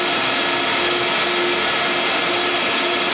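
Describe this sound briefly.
Vutek flatbed UV-curable inkjet printer running as it prints onto a rigid sign board: a loud, steady machine whir with an evenly pulsing hum under it.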